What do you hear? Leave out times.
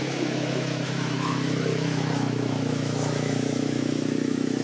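A motor vehicle's engine running steadily out of sight.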